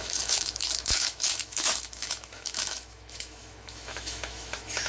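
Crinkling and crackling of trading cards and their packaging handled in gloved hands: a quick run of sharp crackles and clicks over the first three seconds, loudest about a second in, then fainter rustling.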